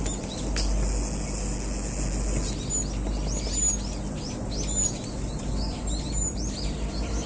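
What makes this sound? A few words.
bird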